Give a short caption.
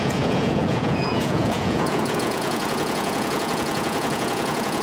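Multi-head computerized Jintel embroidery machine running, its many needle heads stitching at once in a steady, rapid mechanical clatter.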